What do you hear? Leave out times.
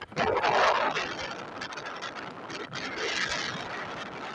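Wind rushing over the microphone from a moving vehicle, over the steady noise of the vehicle travelling along the road.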